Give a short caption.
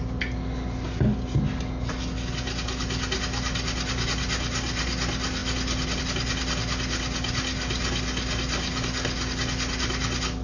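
A toothbrush scrubbing a soldered circuit board wet with isopropyl alcohol.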